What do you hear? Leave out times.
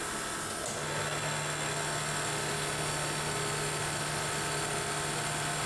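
Vertical milling machine running a shear hog face mill at about 1800 RPM, taking a light facing cut on a metal part.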